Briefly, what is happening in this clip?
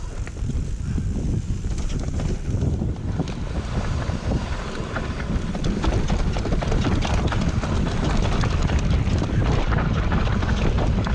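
Wind buffeting the microphone of a chest-mounted camera on a fast mountain-bike descent, over the rush of knobbly tyres on a dirt and leaf-covered trail and frequent rattles and knocks of the bike over bumps.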